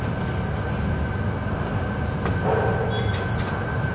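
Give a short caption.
Clanks and knocks of heavy forklift parts being handled during dismantling, over a steady low machinery hum.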